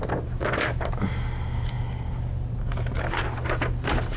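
Scattered light clicks and taps, several of them in a cluster near the end, over a steady low electrical hum.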